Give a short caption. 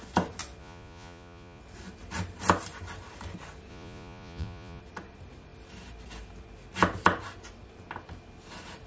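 Kitchen knife cutting a raw carrot into sticks on a wooden cutting board: irregular sharp knocks of the blade meeting the board, singly and in short runs, with pauses between cuts.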